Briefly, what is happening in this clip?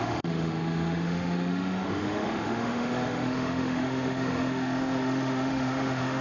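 Diesel garden tractor engine running hard under load while pulling a weight-transfer sled.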